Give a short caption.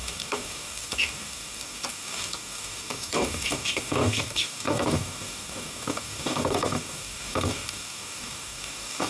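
Domestic ducklings feeding from saucers of crumbly food: their bills tap and click on the plates and the wooden table.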